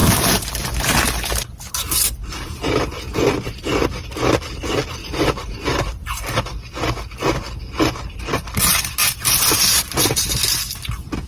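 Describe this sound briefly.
A plastic bag of Sonic nugget ice crinkling and rustling loudly as it is handled and its knotted handles are untied.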